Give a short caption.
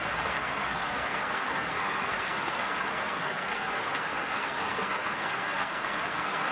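Steady rain falling, an even hiss of drops.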